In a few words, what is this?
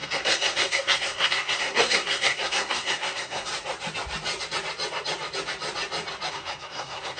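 scrub brush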